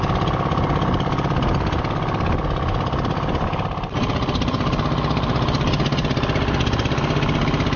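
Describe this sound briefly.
A fishing boat's diesel engine running steadily while trolling.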